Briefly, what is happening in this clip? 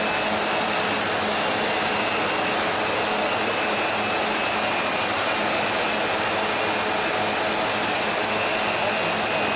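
High-expansion foam generators discharging: a steady rushing blower noise with a constant low hum and a faint high whine.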